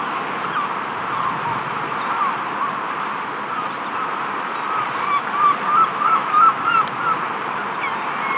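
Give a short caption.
A flock of birds calling continually over the steady wash of the sea. The calls are short and many, and crowd into louder, busier bunches several times.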